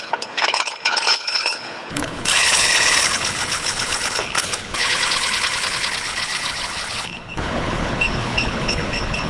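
A cordless drill-driver on a long socket extension runs bolts down into an engine cylinder head in two bursts, after a few light metallic clinks of parts being handled.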